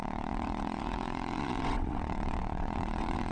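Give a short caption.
KTM 640 Duke II's single-cylinder LC4 engine through an Akrapovic exhaust, ridden hard and revving through the gears, its pitch climbing again and again as it accelerates.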